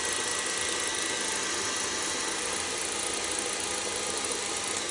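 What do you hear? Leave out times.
KitchenAid stand mixer running at high speed, its wire whisk beating crème mousseline in a steel bowl with a steady whirring hum.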